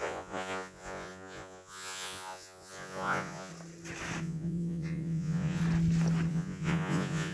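Footsteps in snow and handling noises, with a steady low hum that grows louder about halfway through.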